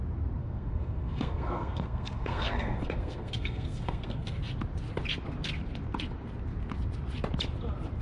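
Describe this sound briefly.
Tennis balls struck by rackets during doubles rallies on a hard court: sharp pops at uneven intervals, in clusters.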